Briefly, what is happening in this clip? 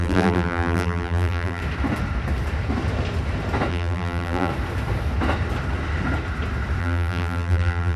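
JR Tokai 211 series electric multiple unit running at speed, heard from inside behind the cab: a steady rumble of wheels on the rails with a constant high hum, and scattered clicks from rail joints.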